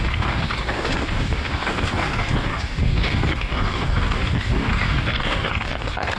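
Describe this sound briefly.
NS Define enduro mountain bike descending a rough trail: tyres crunching over dirt and roots and the chain and frame rattling with frequent sharp knocks, under steady wind rumble on a helmet-mounted camera's microphone.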